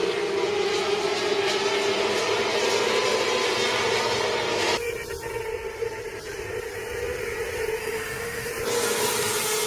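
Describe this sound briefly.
A pack of Formula 500 speedway cars racing on a dirt track, their engines running hard and steadily.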